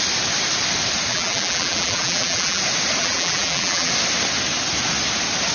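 Tall waterfall plunging down a cliff into a rock pool: a steady, even rush of falling water.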